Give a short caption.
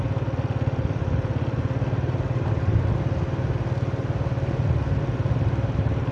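Small motorbike engine running steadily while riding slowly along a street.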